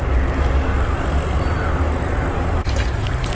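Steady low background rumble with a soft, even hiss, with a single brief click about two and a half seconds in.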